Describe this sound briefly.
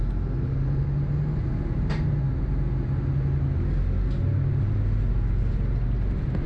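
MAZ-103 city bus heard from inside its cabin while driving: its diesel engine runs with a steady low drone that swells and eases, with a few sharp clicks and knocks from the bus along the way.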